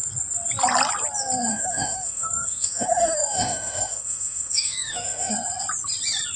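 Insects shrilling in a steady high-pitched buzz, with birds chirping over it in short rising and falling calls.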